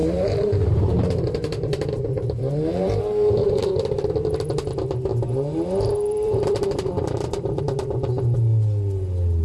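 Volkswagen Golf engine revved through its quad exhaust about three times, the pitch climbing and dropping each time, with sharp crackles from the exhaust between the revs; it settles to a steadier low note near the end.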